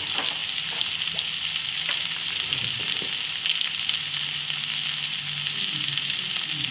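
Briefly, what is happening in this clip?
Garlic, curry leaves and dal sizzling steadily in hot oil in a pan.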